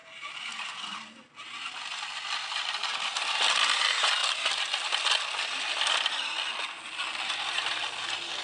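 Plastic toy wheel loader rattling and scraping as it drives across dirt and dry twigs: a dense run of small clicks and clatter that gets louder about three seconds in.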